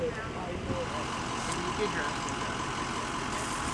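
A vehicle engine idling steadily, with a faint steady whine running through it. Voices are heard talking in the first second.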